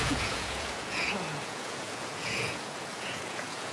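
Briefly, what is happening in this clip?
Cold glacial waterfall rushing and churning into a rock pool.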